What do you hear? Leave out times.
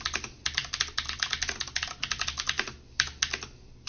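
Typing on a computer keyboard.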